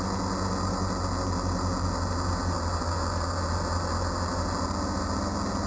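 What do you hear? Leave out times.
DJI Phantom quadcopter's electric motors and propellers humming steadily, heard close up from the GoPro mounted on it, with small wavering shifts in pitch as it manoeuvres.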